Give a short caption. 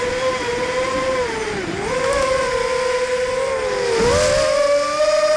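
Brushless motors and 5040 props of a 250-size FPV racing quad (Sunnysky 2204 2300kv motors) whining steadily, heard through the onboard camera.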